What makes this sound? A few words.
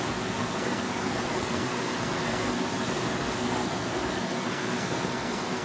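ambient noise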